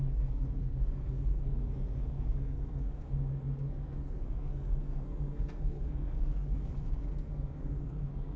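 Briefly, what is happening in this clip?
Toyota Rush SUV driving at speed, its engine and tyre noise heard from inside the cabin as a steady low rumble.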